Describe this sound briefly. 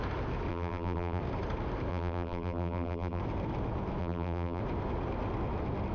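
Steady low rumble of a moving vehicle and its road noise, with a faint even hum and no breaks or changes.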